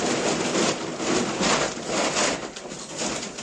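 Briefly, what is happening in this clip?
Plastic tarpaulin crinkling and rustling as sheep feed is mixed by hand on it.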